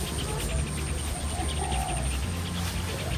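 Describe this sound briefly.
Rice-paddy ambience: a steady high-pitched insect drone with scattered short bird calls and chirps, over a low steady rumble.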